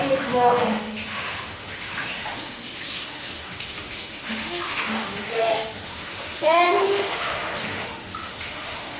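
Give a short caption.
Water from a wall tap running steadily, splashing onto a plastic toy held under the stream in a tiled shower room. Children's voices break in over it several times.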